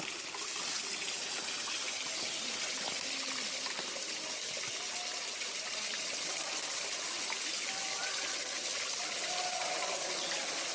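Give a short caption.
Shallow stream trickling and splashing over sandstone ledges at the rim of a waterfall, a steady watery hiss.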